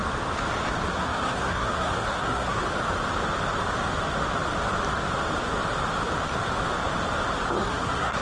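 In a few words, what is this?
ambient noise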